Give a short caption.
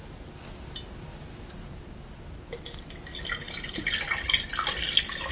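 Milk poured from a pitcher into a large wine glass.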